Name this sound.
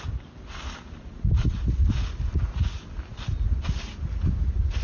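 broom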